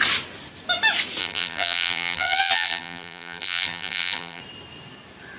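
A dog's rubber squeaky toy being chewed: several short squeaks in the first two seconds, then one longer warbling squeak about two and a half seconds in, the loudest of them. Two short hissy puffs follow near four seconds.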